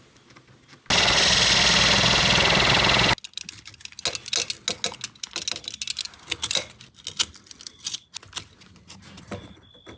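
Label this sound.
spray can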